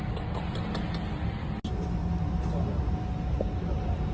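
Steady low rumble with a faint, even hum above it, broken by a split-second dropout about two seconds in.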